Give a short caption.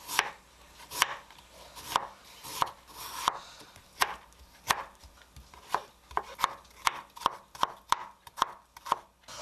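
A wooden spoon stirring sauce and knocking against a ceramic bowl, with a few scattered clinks.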